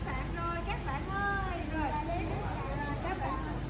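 Several voices of adults and children talking over one another, some high-pitched, with a steady low rumble underneath.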